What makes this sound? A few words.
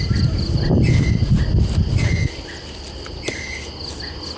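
mud handling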